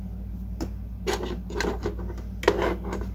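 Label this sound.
plastic handling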